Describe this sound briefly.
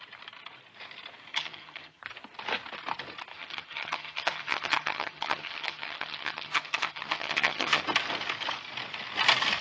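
A horse at a walk pulling a light buggy: hoof clip-clops mixed with a dense, continuous wooden clatter and rattle from the buggy, swelling louder now and then.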